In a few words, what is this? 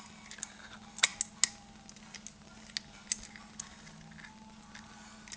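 camera mount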